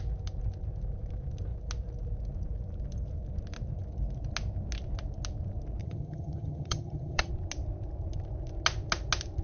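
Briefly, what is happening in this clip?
Wood fire in a wood stove crackling, with irregular sharp pops and snaps, over a steady low rumble of blizzard wind.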